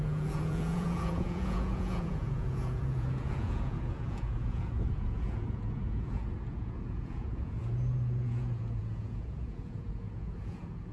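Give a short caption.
Volkswagen Passat Variant's turbocharged engine heard from inside the cabin, pulling hard under acceleration while the 09G Tiptronic automatic shifts up. The engine note climbs and drops back with each shift several times.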